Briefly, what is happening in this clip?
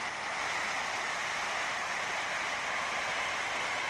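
Fountain jets spraying and splashing.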